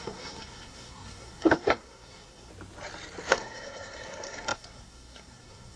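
Telephone handset lifted off its cradle with two sharp clicks. A second or so later comes a rapid, even run of clicks lasting about a second and a half, like a rotary dial spinning back while calling the operator.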